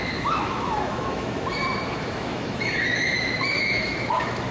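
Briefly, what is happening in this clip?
A dog whining and yipping: a string of high-pitched whines, some falling in pitch, broken by a few short sharp yips, over a steady low background hum.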